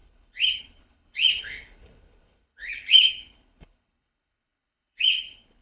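Cockatiel chirping: short, sharp chirps in four quick bursts, two of them doubled.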